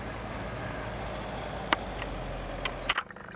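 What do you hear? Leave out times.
Outdoor ambience.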